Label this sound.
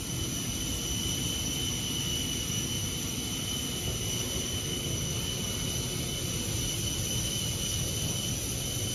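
jet engine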